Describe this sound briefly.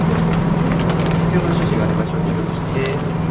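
Steady low hum under indistinct murmured voices.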